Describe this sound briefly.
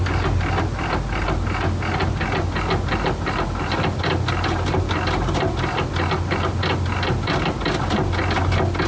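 Sony three-head cassette deck's tape transport in play mode, ticking rapidly and evenly over a faint low hum. The deck is faulty: the tape counter scarcely moves.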